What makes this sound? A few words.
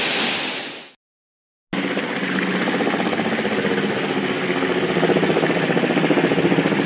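waterfall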